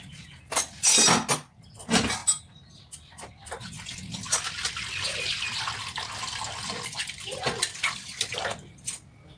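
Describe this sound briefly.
Kitchen pots, dishes and utensils being handled: scattered clatters and knocks.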